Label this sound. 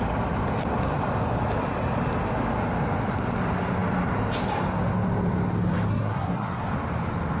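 traffic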